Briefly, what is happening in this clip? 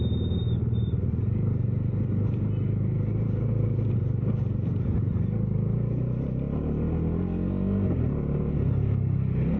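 Bajaj Dominar 250's single-cylinder engine running under way.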